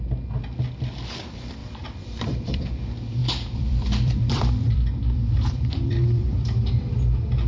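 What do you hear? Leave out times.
A JR 103 series electric train pulling away, heard from on board.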